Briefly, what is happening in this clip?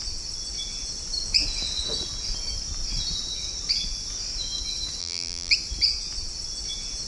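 Amazon rainforest at night: a steady, high insect chorus of crickets and katydids.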